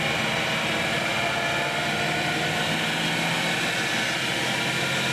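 A belt-driven 10-inch cast-iron pedestal grinder with a 1 hp three-phase motor fed through a VFD, running up to speed with a steady hum. The motor is overspeeding past its rated 2850 RPM to about 3,300 RPM and still creeping slightly higher.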